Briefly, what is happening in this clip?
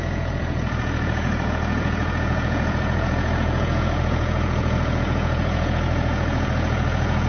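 Kioti compact tractor's diesel engine running steadily as the hydrostatic-drive tractor travels along at working throttle.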